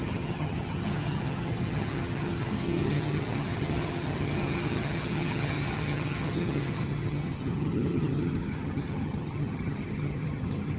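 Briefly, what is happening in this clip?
Continuous road traffic: cars, pickup trucks and motor scooters driving past, a steady mix of engine hum and tyre noise.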